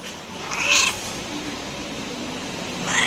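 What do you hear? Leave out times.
Calico cat meowing three short times.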